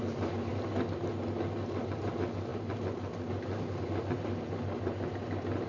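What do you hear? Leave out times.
Electric meat grinder running with a steady motor hum while it grinds leafy greens, with a few faint clicks.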